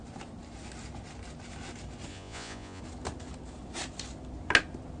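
Paper shoe stuffing rustling and crinkling as it is pulled out of a sneaker, in several short crackles, the loudest near the end.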